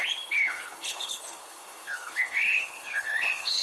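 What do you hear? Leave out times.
A songbird singing two whistled phrases, the notes stepping up and down in pitch, each phrase ending in higher, quicker twittering notes.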